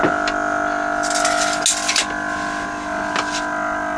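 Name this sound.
machinery hum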